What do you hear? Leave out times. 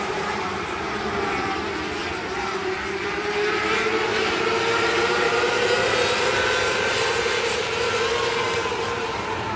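A pack of 600 micro sprint cars with 600cc motorcycle engines circling the dirt oval together.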